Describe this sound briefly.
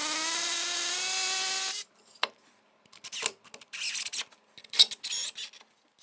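Cordless drill boring into a brick wall.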